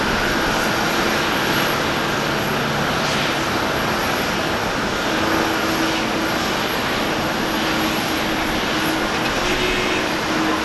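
Jet engines of a Boeing 777-200ER airliner at idle thrust while it taxis, a steady rushing noise with a low rumble. A faint steady hum joins about halfway through.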